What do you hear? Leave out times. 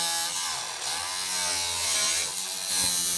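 DeWalt 20V Max cordless angle grinder with a cut-off wheel cutting through sheet steel: a steady high motor whine over the hiss of the wheel biting the metal.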